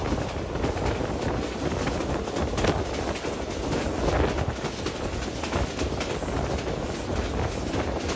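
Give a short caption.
SE9 passenger train running along the track, with the steady rumble and rattle of the moving carriage and wind buffeting the microphone.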